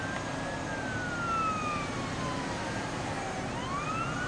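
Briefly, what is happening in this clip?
Emergency vehicle sirens wailing, several at once, their rising and falling sweeps overlapping.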